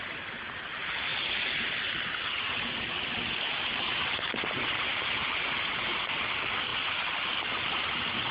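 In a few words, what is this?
waterfall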